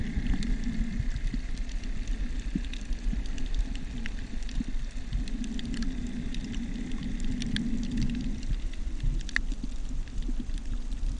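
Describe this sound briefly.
Underwater ambience picked up by a GoPro held just below the surface on a shallow reef: a steady muffled low rumble of moving water, with scattered faint clicks and crackles.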